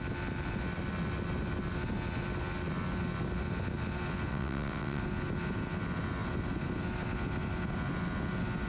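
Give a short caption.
Suzuki GSX motorcycle riding along with its engine running steadily under heavy wind noise on the microphone.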